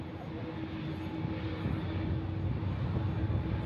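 Jet airliners' engines running on an airport apron: a steady rushing noise, heaviest in the low end, with a constant droning hum.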